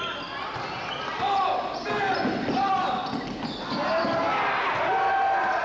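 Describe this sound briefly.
Basketball dribbled on a hardwood gym floor during a game, with players' and spectators' voices mixed in.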